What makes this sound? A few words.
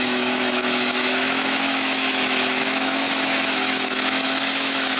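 tractor engine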